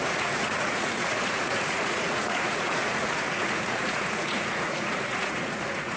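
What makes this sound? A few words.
applause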